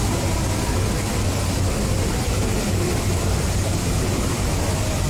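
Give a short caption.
Steady rushing background noise with a low hum underneath, unchanging throughout.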